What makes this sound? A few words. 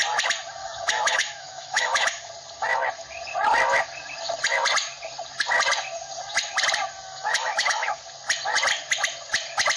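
quail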